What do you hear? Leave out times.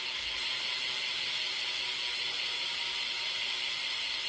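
Salt BMX rear hub freewheeling, its pawls ratcheting.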